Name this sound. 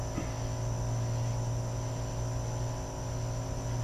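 electrical hum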